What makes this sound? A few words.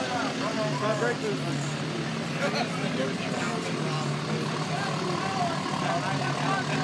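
car engine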